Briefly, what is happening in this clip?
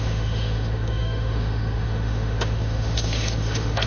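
Electric potter's wheel running with a steady low hum.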